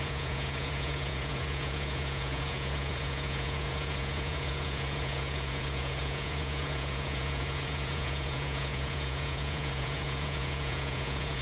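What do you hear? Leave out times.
Mini excavator engine idling steadily at an even speed.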